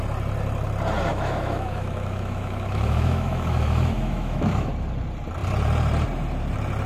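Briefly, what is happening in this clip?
Tractor's diesel engine running steadily, its note swelling and falling back several times as it is worked harder.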